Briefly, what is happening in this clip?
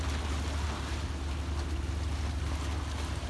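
Steady low drone of a boat engine running, over a hiss of wind and rippling sea water.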